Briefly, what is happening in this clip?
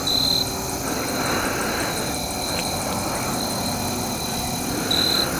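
Evening insect chorus of late summer: crickets and katydids trilling steadily.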